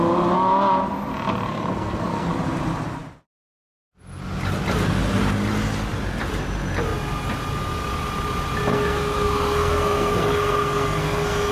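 Street traffic with a car engine revving as it pulls away. After a brief cut, an idling truck and traffic, with a steady high mechanical whine starting partway through as the car transporter's hydraulic tail-lift ramp is lowered.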